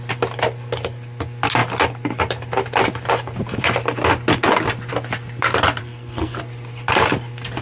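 Plastic makeup palettes and compacts being handled, opened and shut: a run of irregular small clicks and clacks, the loudest one a little before the end, over a faint steady low hum.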